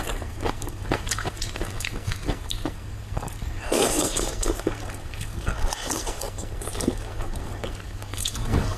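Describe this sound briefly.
Close-miked eating of marinated prawns: wet sucking, lip smacks and chewing, with many small mouth clicks and a few louder crunches, over a low steady hum.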